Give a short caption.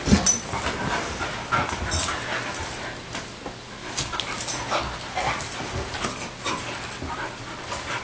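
Two dogs, a chocolate Labrador and a small white dog, play-wrestling.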